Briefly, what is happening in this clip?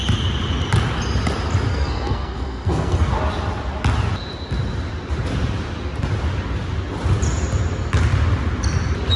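A basketball dribbled on a hardwood gym floor, with repeated bounces, and short high-pitched squeaks of sneakers on the hardwood as players cut and stop.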